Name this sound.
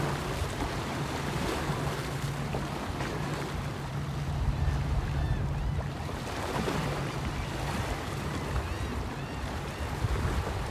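waves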